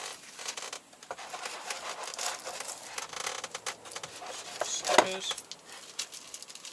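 Plastic packaging rustling and crinkling as small parts are handled and unwrapped, with scattered light clicks and one louder sharp crackle about four and a half seconds in.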